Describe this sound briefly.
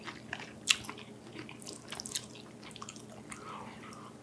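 Close-miked eating of beef pho.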